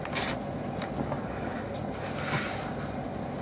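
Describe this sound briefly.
Crickets chirping in a steady high trill.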